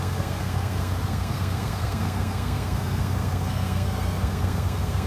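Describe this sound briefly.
Cessna 172's piston engine and propeller droning steadily in flight, heard inside the cockpit with a constant rush of airflow.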